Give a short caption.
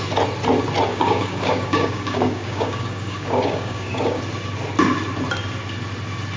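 Metal spoon scraping pounded garlic, shallot and chili paste out of a wooden mortar and knocking it off into a small glass cup: a quick run of scrapes and taps.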